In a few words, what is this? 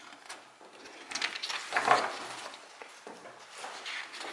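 book pages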